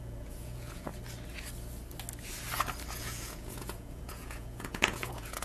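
Pages and cover of a hardcover picture book rustling as the book is handled and set down, in scattered crinkles and light taps.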